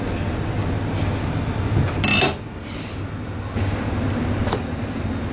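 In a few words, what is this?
room tone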